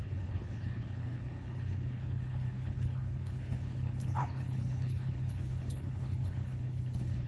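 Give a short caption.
Steady low hum of a running motor.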